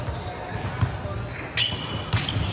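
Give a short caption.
Volleyballs being hit and bouncing on a hardwood court: irregular sharp slaps and thuds echoing in a large sports hall, with players' voices in the background.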